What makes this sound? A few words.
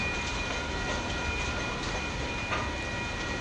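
freight train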